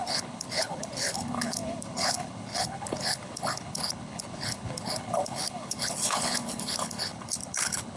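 Small knife peeling the skin off a zucchini: a run of short, crisp scraping strokes at an irregular pace, a louder one about six seconds in and another near the end.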